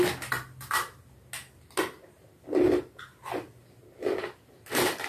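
Crunching and chewing of crisp fried murukku, in short irregular bites with quiet gaps between them.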